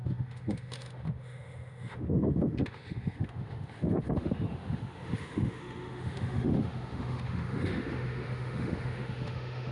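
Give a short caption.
Wheel loader's diesel engine running steadily.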